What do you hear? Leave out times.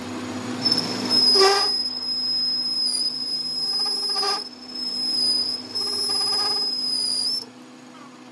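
Metal lathe turning a steel shaft while a carbide tool cuts a groove, the cut giving a steady high-pitched squeal that breaks off and comes back several times over the machine's hum, with a few sharp knocks.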